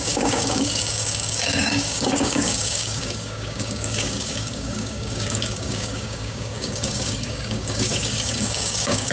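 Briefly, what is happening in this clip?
Kitchen faucet running into a stainless steel sink while dishes are hand-rinsed under the stream, the splashing getting louder whenever something is held under the tap. A few sharp knocks of dishes being handled.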